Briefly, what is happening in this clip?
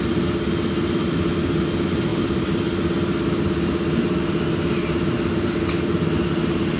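Electric locomotive standing at the head of a passenger train, giving a steady, even hum on one constant pitch over a low rumble.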